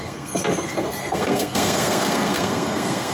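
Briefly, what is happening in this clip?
Several short wooden knocks and bumps as plywood raft modules are shifted and packed into a small car's boot.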